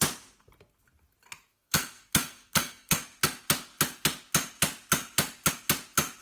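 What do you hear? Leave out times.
Hammer blows on a brass tube used as a drift, driving a tight-fitting ball bearing race onto a Boxford lathe's headstock spindle.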